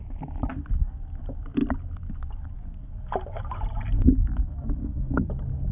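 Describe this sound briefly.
On-board noise of a fishing boat: a steady low rumble with scattered knocks and clicks, and a faint steady high tone throughout.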